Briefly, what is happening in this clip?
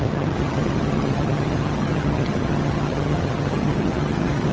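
Airbus A330-300 airliner on final approach to landing.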